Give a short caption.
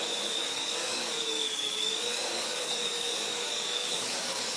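Parrot AR.Drone quadcopter's electric motors and propellers whining steadily as it flies.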